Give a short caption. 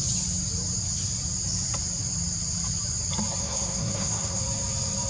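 Insects trilling in a steady chorus at two high pitches.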